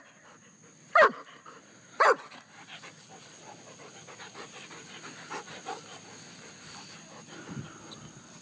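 German shepherd barking three short times in quick succession, each bark dropping in pitch, then panting with soft rustling in the grass.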